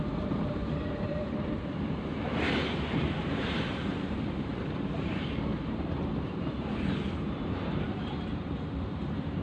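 Steady engine and road noise heard from inside the cabin of a moving vehicle, with wind on the microphone. A few brief swells of noise rise out of it at intervals.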